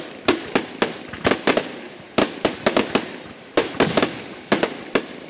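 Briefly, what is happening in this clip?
Aerial fireworks going off.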